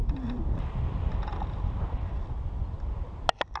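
Wind buffeting the microphone of a camera on a paraglider in flight: a steady low rushing noise, with a few sharp clicks about three and a half seconds in.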